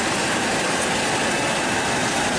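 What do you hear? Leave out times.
Air bubble vegetable washing machine running, a loud, steady, even machine noise that does not change.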